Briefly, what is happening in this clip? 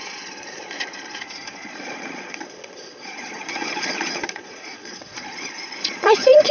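Absima Sherpa RC rock crawler's electric drivetrain running faintly and steadily as it crawls up a rocky slope.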